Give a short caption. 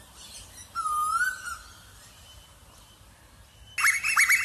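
Asian koel calling.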